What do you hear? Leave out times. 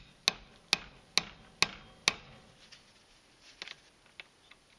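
Hammer blows on a bolt, driving a seized brake caliper piston out of an MTD lawn tractor transaxle's aluminum caliper held in a vise.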